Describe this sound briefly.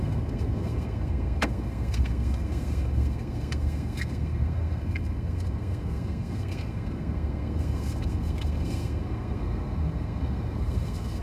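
Steady rumble of a car's engine and tyres heard from inside the moving cabin, with a few faint clicks scattered through it.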